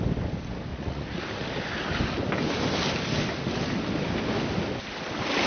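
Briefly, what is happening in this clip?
Wind buffeting the microphone aboard a sailboat under sail, a steady low rumble.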